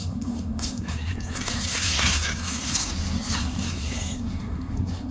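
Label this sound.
drinking straw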